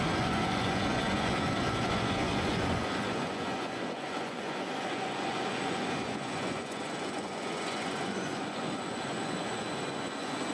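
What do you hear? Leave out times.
Edinburgh tram (CAF Urbos 3) running along street track.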